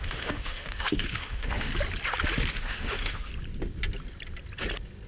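A hooked redfish thrashing at the surface beside a boat hull, making a run of irregular splashes, with wind rumbling on the microphone.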